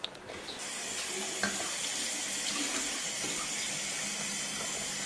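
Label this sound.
water faucet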